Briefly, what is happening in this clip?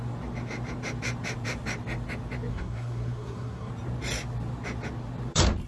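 A steady low hum with a run of faint quick ticks.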